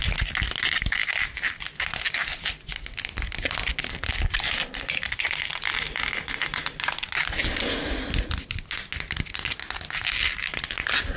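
Dense, irregular crinkling and crackling close to the microphone, an ASMR trigger sound.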